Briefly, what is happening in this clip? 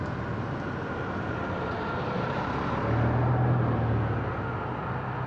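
Steady outdoor engine and traffic hum.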